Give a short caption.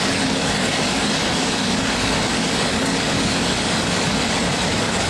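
Passenger train coaches rolling steadily on the rails, a continuous rumble and rush of noise heard at an open coach window.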